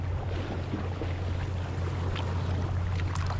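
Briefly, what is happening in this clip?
Water rushing and splashing along the hull of a 14 ft Welsford Navigator sailing dinghy under way in choppy water.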